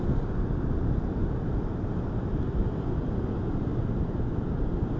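Steady low rumble of wind buffeting the microphone, mixed with distant surf breaking on the reef edge.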